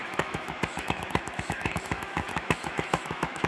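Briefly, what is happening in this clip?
Fingernails tapping and scratching on a plastic DVD case.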